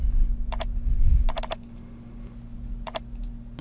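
Sharp clicks from computer controls as the Start menu is opened: single clicks and a quick run of three or four, over a steady low hum, with a low rumble in the first second and a half.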